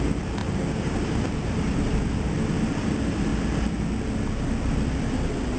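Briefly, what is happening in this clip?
A boat under way: a steady engine drone under the rush of churning wake water, with wind buffeting the microphone.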